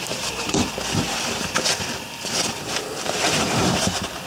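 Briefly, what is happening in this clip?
Seatbelt webbing being cut with a serrated tanto knife and the strips handled on a wooden tabletop.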